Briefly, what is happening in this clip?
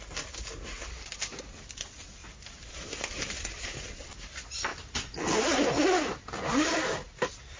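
Handling of a fabric laser enclosure: the cloth rustles, and a few sharp clicks and knocks come as its metal support rods are fitted.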